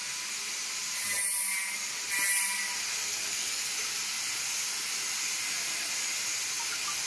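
Semi-automatic pneumatic tape-wrapping machine running with a steady hiss and faint whine, with two short, louder hisses of air about one and two seconds in.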